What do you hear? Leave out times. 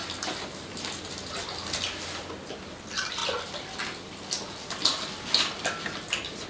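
A ladle scooping liquid from a metal bowl and pouring it into cups: faint pouring and dripping, with scattered light clinks of ladle, bowl and cups.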